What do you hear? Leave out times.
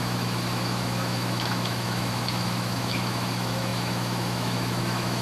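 Steady low electrical hum with an even hiss, broken by a few faint, brief clicks scattered through.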